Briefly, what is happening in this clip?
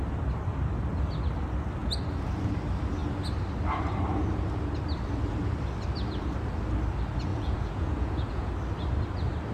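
Small birds chirping in short, high calls over a steady low rumble.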